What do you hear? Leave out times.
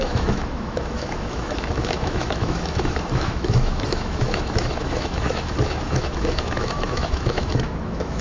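Wire whisk beating a thin batter in a stainless steel bowl: rapid, continuous clinks of the wires against the metal, with the swish of the liquid.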